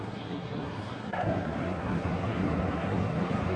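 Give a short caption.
Football stadium ambience.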